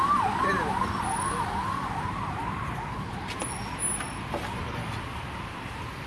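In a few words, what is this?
siren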